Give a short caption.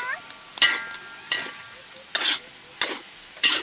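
A metal spatula scraping and knocking against a large metal wok during stir-frying, over a steady sizzle of food frying. The harder knocks leave the wok ringing briefly.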